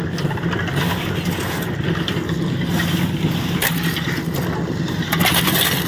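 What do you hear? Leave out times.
Concrete mixer's engine running steadily.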